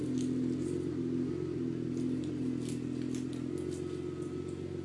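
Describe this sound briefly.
BMW N54 twin-turbo inline-six in an E61 535i wagon, breathing through a custom exhaust with muffler delete and H-pipe, started warm.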